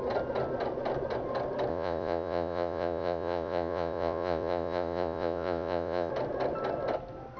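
Domestic sewing machine running a straight stitch at an even rhythm through layered quilting cotton, then stopping shortly before the end.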